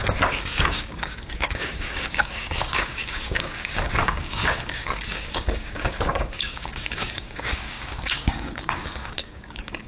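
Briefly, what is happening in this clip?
Close-miked chewing gum: wet smacks and sharp clicks at an irregular pace. Now and then there is the rustle of paper as word-search book pages are turned.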